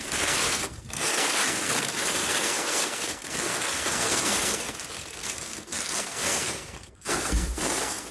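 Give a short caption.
Masking tape and masking paper being pulled off a car's bodywork.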